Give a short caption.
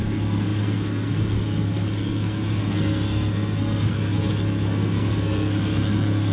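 Ford TW-30 tractor's six-cylinder turbo diesel engine running steadily under load while pulling a working New Holland 4860S big square baler, growing gradually louder as it approaches.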